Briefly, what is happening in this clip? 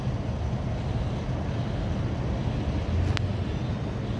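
Steady low rumble of road traffic and engine noise.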